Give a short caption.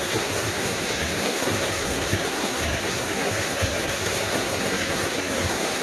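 Small creek's water running steadily, an even rushing hiss.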